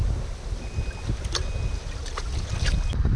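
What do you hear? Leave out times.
Wind buffeting the microphone on an open bass boat, a heavy low rumble throughout.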